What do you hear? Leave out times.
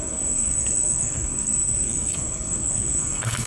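Steady high-pitched chorus of insects such as crickets.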